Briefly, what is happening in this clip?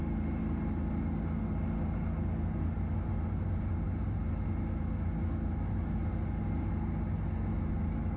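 John Deere X585 garden tractor engine running steadily under load, driving a front-mounted snowblower that is throwing snow.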